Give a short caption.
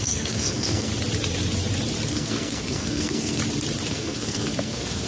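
Steady rain falling on foliage, with scattered individual drops ticking.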